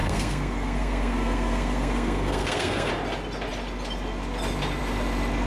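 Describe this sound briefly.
Iveco Acco side-loader garbage truck's diesel engine running as it creeps up and stops at the kerb, with several short air-brake hisses and clunks.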